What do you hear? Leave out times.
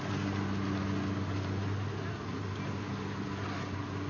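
Kubota DC-70 Plus combine harvester's diesel engine running with a steady drone.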